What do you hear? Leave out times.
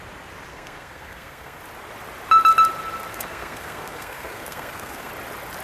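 Steady hiss of a shallow river running over stones.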